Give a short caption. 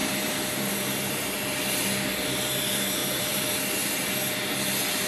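C-130-type four-engine turboprop aircraft with four-bladed propellers running on the ground: a steady engine whine over a droning hum.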